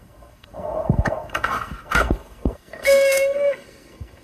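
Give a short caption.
A few knocks and clicks.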